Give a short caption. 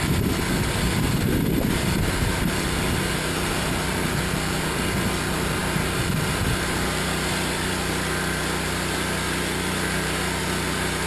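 Gas-engine pressure washer running steadily while its wand sprays a jet of water and cleaning solution.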